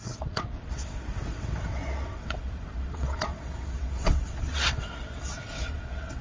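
Handling noise of a phone held in a car: two loud sharp clicks about three seconds apart and a few fainter taps, over a low steady rumble.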